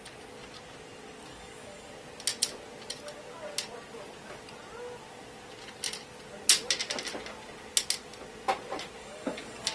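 Aquarium gravel and small pebbles clicking against each other as a hand pushes plant roots down into them: scattered, irregular clicks, a few at a time, the loudest about six and a half seconds in.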